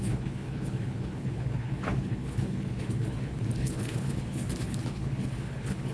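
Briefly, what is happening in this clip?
A 78-card tarot deck being shuffled and handled by hand: soft, intermittent card rustles, over a steady low hum.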